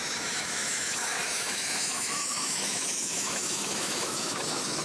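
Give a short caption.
Miniature steam locomotive letting off steam.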